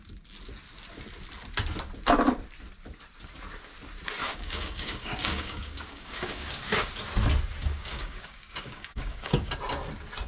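Rustling and scraping of a bundle of electrical wires being taped and fed through a panel opening, the wires rubbing on each other and on the sheet-metal enclosure in uneven strokes. A short pitched sound about one and a half seconds in is the loudest moment.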